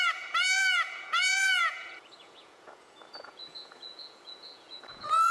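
Indian peafowl calling: three loud honking calls in quick succession, each rising and falling in pitch, then a pause of about three seconds and another call near the end.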